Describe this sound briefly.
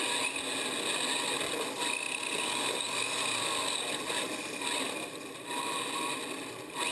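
Radio-controlled drift car's motor and gears whining close to the microphone.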